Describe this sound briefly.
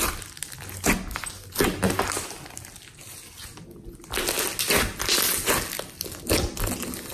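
Hands squeezing and kneading a large mass of glossy slime studded with foam beads, giving dense, irregular sticky clicks and crackles that come in bursts with short lulls between squeezes.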